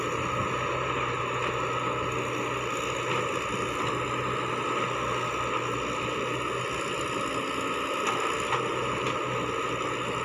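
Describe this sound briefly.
Caterpillar hydraulic crawler excavator's diesel engine running steadily under load as the machine works, with a steady high-pitched tone over the engine noise.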